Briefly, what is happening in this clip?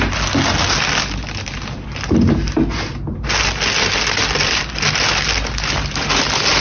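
Thin plastic wrapping crinkling and rustling as a handbag is unpacked from its box, with a few sharp knocks from the box being handled.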